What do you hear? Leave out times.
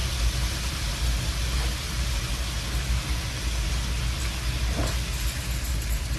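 Paneer cubes sizzling as they shallow-fry in hot oil in a nonstick frying pan.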